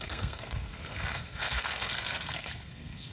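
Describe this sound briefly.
Irregular rustling and crinkling handling noise, with a row of short high chirps repeating in the background.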